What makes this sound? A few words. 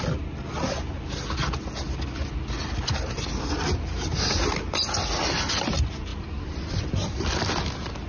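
handling noise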